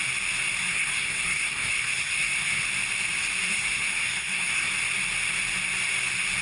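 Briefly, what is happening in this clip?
Cessna 182's piston engine and propeller running at steady cruise power in flight, an unbroken loud drone that does not change in pitch or level.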